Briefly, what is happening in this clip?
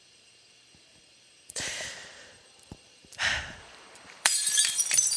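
A few faint clicks.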